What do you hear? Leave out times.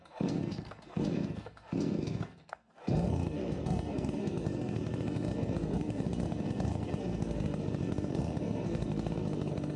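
iBell two-stroke petrol chainsaw being pull-started: four short bursts as the starter cord is yanked.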